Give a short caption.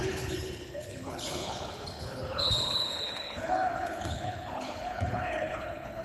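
Indoor basketball game in a large sports hall: a basketball bouncing on the hardwood court and players' voices and calls throughout.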